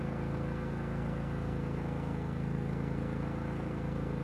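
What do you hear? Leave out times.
Riding lawn mower's engine running steadily at an even speed.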